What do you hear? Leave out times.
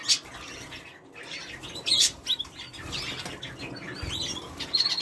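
Small aviary birds, canaries and zebra finches, chirping and calling continuously in many short, high overlapping notes, with a few sharp louder clicks or flutters.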